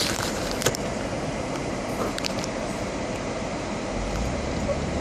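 Steady rush of noise inside a car cabin, the sound of its ventilation fan and running car, with a few light clicks and bumps from the phone being handled. A low rumble joins about four seconds in.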